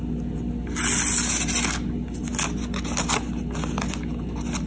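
Freshly sharpened pocket-knife blade slicing through a thermal paper receipt in one stroke of about a second, a paper-cutting test of the new edge, followed by a few light ticks and rustles of the paper being handled.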